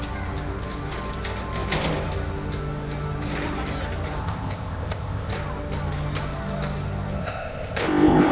Xinyi District, Taipei City - Street performances